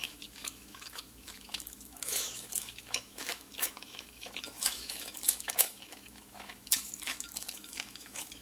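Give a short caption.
Close-miked eating of spicy ramen noodles and dumplings: chewing and wet mouth sounds, with many sharp, irregular clicks and clinks of chopsticks against ceramic bowls.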